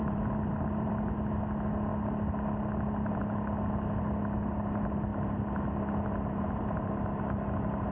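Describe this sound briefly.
Royal Enfield Scram 411's air-cooled single-cylinder engine under way.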